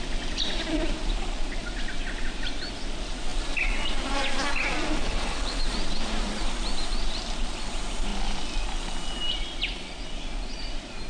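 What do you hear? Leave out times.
Outdoor bush ambience of insects buzzing, with short bird chirps and calls scattered throughout.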